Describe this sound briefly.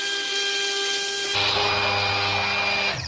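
Hand blender motor running in a steel pot, grinding soaked tamarind pulp into a purée.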